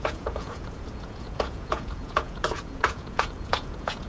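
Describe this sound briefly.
A spoon clicking against the side of a cooking pot while beans and bacon are stirred. The sharp ticks are irregular.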